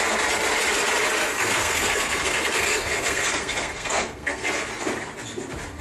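Steel tank of a tanker truck crackling and creaking as it buckles and caves in, a dense run of snaps and pops with a few sharper cracks, fading toward the end: the tank collapsing under vacuum.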